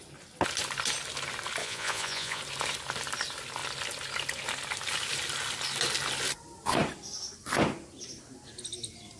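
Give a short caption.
Chef's knife chopping on a plastic cutting board, mincing garlic.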